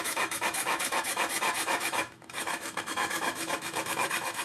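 Hacksaw blade sawing back and forth through a CRT TV's printed circuit board, a fast rasping scrape stroke after stroke, with a brief pause about two seconds in before the sawing resumes.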